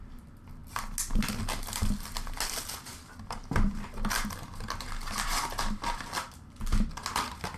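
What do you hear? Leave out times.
Foil trading-card pack wrappers crinkling and tearing as packs are opened and cards handled, in irregular bursts.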